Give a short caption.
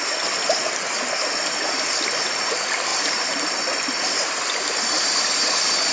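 Shallow stream running steadily over a flat rock bed, water rushing and babbling through small riffles.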